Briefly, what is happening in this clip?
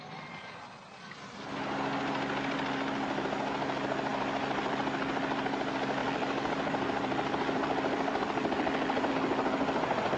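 Helicopter rotor and engine running, a steady hum.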